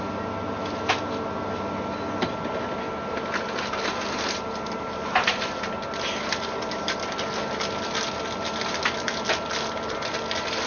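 Steady drone of an express passenger boat's engines, with irregular light clicks and taps that come more often from about halfway through.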